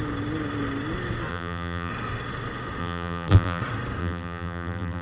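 Motorcycle running along the road, engine and riding noise steady, with a wavering tone that fades out about a second in. A single sharp knock about three and a half seconds in is the loudest sound.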